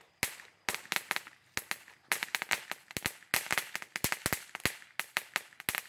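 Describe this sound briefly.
Cracker Barrel ground firework crackling: rapid volleys of sharp cracks and pops in dense clusters.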